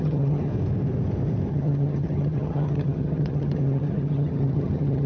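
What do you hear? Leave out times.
Cabin noise of a jet airliner on its takeoff roll and climb-out: a steady, loud rumble of engines and rushing air heard from a window seat.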